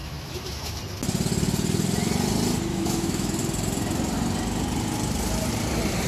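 A small engine running steadily with a fast, even throb. It comes in abruptly about a second in, over a quieter, wind-like background.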